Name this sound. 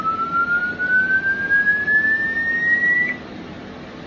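whistle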